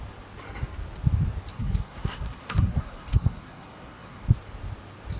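Handling noise of wire bending with step pliers: several soft low thuds of hands and pliers against the work surface, with a few faint ticks of the metal wire against the pliers.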